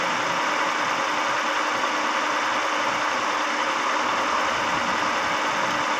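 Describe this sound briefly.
Carbureted car engine idling steadily with the hood open while the idle is set at the carburetor. It was just cleaned, with a new spark plug and fuel filter, to cure a misfire and a missing idle.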